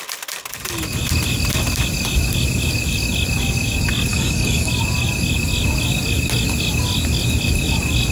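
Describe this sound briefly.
Night insects chirping in a steady, high, pulsing trill, with a wood fire in a metal fire pit giving an occasional sharp pop.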